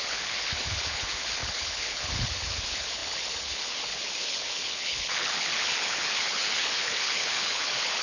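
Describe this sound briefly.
Waterfall spilling down a rock face into a plunge pool.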